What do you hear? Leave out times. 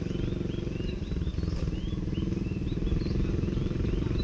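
Wind buffeting a bike-mounted action camera's microphone, over the rumble of bicycle tyres rolling on a rough, cracked concrete lane.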